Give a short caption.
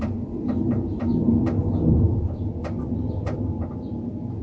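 Light clicks and taps of small plastic model railway pieces being handled and set down on the layout, over a low, uneven rustling rumble.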